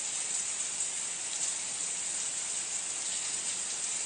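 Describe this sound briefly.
Steady rain falling: an even, high hiss with faint pattering of drops, unchanging throughout.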